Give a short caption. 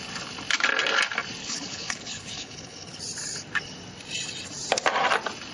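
Small hobby servo motors of a robot arm whirring in several short bursts as the arm moves, with clicks and a coin dropping into the vending machine's output tray as change.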